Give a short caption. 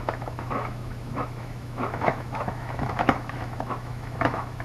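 Close-up crunching and chewing of Doritos tortilla chips.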